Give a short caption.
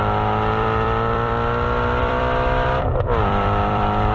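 2017 Shelby GT350's 5.2-litre flat-plane-crank V8, heard through an exhaust microphone, pulling hard at full throttle on track. The engine note climbs steadily in pitch.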